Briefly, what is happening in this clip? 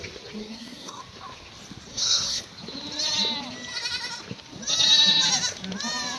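A herd of Korean black goats bleating, about eight calls from several animals, some overlapping and some higher-pitched than others.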